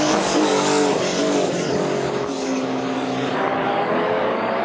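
Racing car engines at high revs passing at speed. Their notes climb and fall, with more than one engine heard at once.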